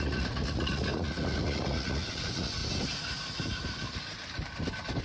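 Vehicle running on a road, a loud steady rumble with irregular knocks through it, as a minivan is towed on a strap.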